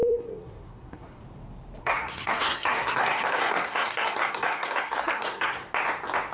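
The last note of a Marimba One marimba rings and dies away, then about one and a half seconds in applause starts and carries on.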